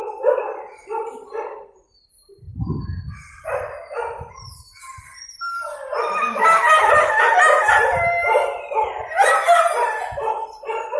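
Dogs barking: a few short barks at first, then many dogs barking over one another, loudest from about five and a half to ten and a half seconds in. A low thump about two and a half seconds in.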